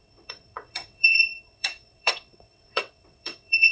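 EcoFlow Delta Pro power station giving two short, high beeps a couple of seconds apart, amid scattered light clicks of hands on the unit and its cable, as the restart fails on overload error 109.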